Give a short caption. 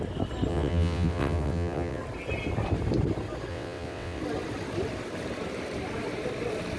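Low, uneven rumbling and knocking from a handheld phone being carried, with wind on the microphone.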